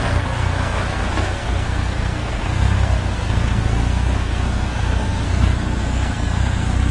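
Engine of an off-road 4x4 jeep running as it crawls along a rough, wet forest track: a steady, low rumble.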